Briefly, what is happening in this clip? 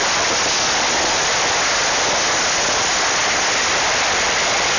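Diwali firecrackers going off close to the microphone in a dense, unbroken crackle, very loud and overloading the recording.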